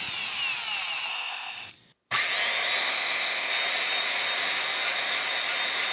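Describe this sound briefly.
Drill press spinning a step drill bit through steel tubing: a steady motor whine over grinding metal-cutting noise as the hole is opened out and countersunk. The whine sags in pitch a few times as the bit bites.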